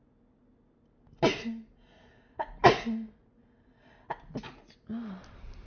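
A woman sneezing twice, about a second and a half apart, each sneeze a sharp burst ending in a short voiced tail. A few quieter breathy sounds follow near the end.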